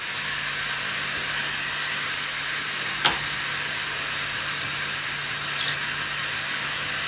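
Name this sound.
3D printer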